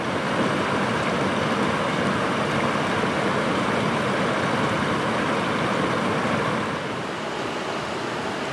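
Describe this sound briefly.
Mountain stream rushing and splashing over rocks, a steady roar of water.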